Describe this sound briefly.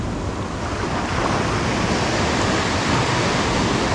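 Small surf breaking and washing up a sandy beach.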